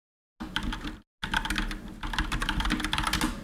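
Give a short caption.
Typing on a computer keyboard: rapid key clicks in three bursts, with two short breaks between them.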